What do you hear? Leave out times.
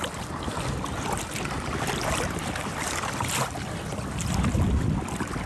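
Wind buffeting a phone's microphone on open sea, with small waves lapping and splashing against a kayak hull.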